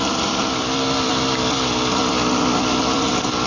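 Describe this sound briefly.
Snowmobile engine running under way with a buzzing drone. Its pitch drops and climbs again a few times as the throttle is eased and opened.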